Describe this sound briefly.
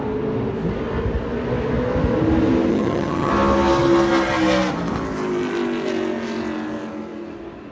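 A NASCAR pickup race truck's V8 engine passes at speed on the oval.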